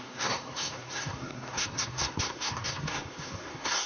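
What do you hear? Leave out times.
Hand-tool work on a benchtop milling machine's base: a run of quick metal clicks and taps.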